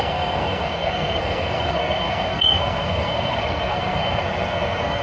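MTH O-gauge model subway train running on the layout track, a steady whirring hum, with one short, sharp high beep about halfway through.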